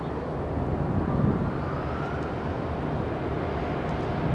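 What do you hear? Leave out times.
Steady jet engine rumble from an airliner moving down the runway, heard outdoors with some wind noise on the microphone.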